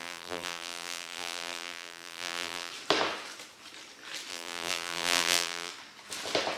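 Christmas wrapping paper being torn and crinkled in irregular rustling bursts, with a couple of sharp rips.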